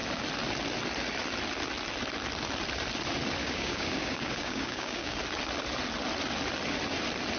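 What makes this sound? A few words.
sea waves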